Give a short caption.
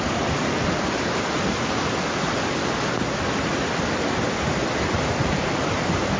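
Steady rush of muddy floodwater running down a street, with rain, heard from inside a car.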